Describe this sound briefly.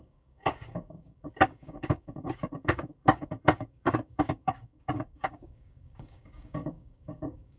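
Chef's knife slicing small red chillies on a wooden cutting board.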